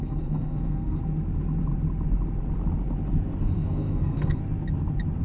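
Car cabin rumble while driving slowly: steady low engine and road noise heard from inside the car. A light, regular ticking comes in near the end, about three ticks a second.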